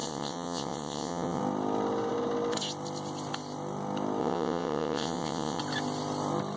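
Handheld desoldering gun's vacuum pump running as it sucks old solder out of the circuit board's holes: a steady motor hum whose pitch shifts slightly, stopping and restarting with a click about three seconds in and again about five seconds in.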